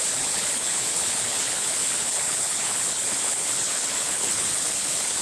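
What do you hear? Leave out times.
Heavy rain pouring down onto tiles, leaves and a ceramic planter, with splashing: a loud, steady hiss that does not let up.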